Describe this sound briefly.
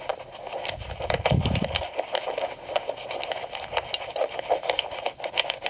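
Steel lock pick scraping and clicking against the magnetic rotors inside an EVVA MCS cylinder while it is held under tension, picked up through an amplifier. The pick is working rotor one, the last rotor left to set. A dense, continuous run of fine scratches and ticks, with a few soft low thuds.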